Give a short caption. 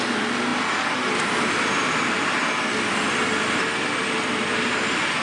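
John Deere self-propelled forage harvester working flat out chopping grass for silage: loud steady engine and chopper noise.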